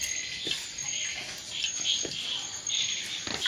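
Night insects chirping: short chirps repeating every half second or so over a thin, high, on-and-off trill, with a few sharp clicks near the end.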